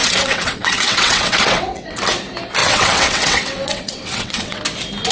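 Aluminium foil crinkling and crackling as it is unwrapped and peeled off a flan tin, in bursts of rapid crackles with a short lull about one and a half seconds in.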